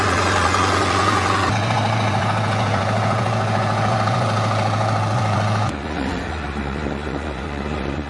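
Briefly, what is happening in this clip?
K-9 Vajra self-propelled howitzer's diesel engine running as the tracked vehicle drives, a deep steady drone.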